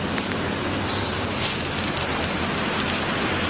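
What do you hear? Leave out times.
Steady city traffic rumble from the road, with a continuous low drone of vehicle engines and tyre noise.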